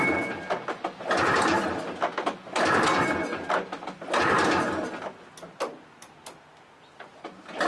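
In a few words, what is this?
pull starter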